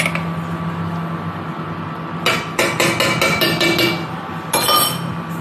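A metal spoon clinking and tapping about eight times in quick succession, about two and a half seconds in, as ginger paste is scooped from a glass jar into the frying pan. A short noisy rattle follows about four and a half seconds in.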